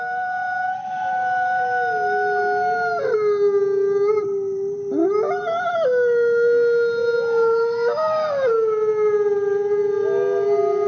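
A pack of wolves howling together: several long, overlapping howls at different pitches, each held steady and then sliding up or down.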